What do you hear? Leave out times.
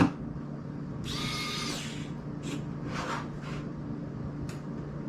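Sharp clicks of a tool and small phone parts handled on a tabletop.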